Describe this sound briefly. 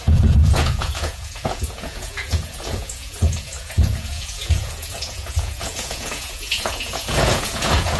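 Chicken frying in hot grease in a pan: a crackling sizzle that grows steadily louder, with a few dull knocks.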